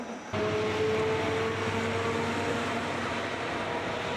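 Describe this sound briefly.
Czech Railways diesel locomotive hauling passenger coaches past, its engine running loud over the noise of wheels on the rails.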